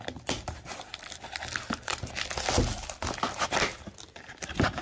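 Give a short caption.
Cellophane shrink wrap crinkling and tearing as a sealed trading card box is unwrapped, along with cardboard boxes being rubbed and handled. The sound comes as irregular sharp rustles and scrapes with short pauses between them.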